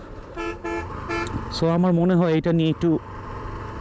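Motorcycle horn giving three short toots in quick succession, each at one steady pitch, over the low, steady running of the motorcycle's engine.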